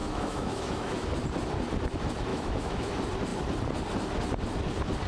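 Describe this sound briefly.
Steady running noise of a passenger train's wheels on the track, with a clickety-clack rhythm, heard from aboard the moving train.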